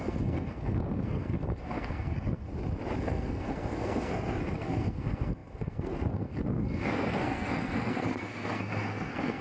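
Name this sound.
snowboard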